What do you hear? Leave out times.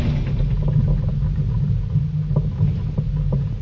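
Volvo EC220 DL excavator's diesel engine running under load.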